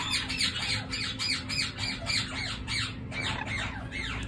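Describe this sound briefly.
Parrot calls.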